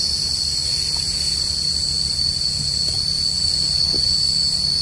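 Crickets chirring in one steady, unbroken high-pitched trill, over a faint low hum.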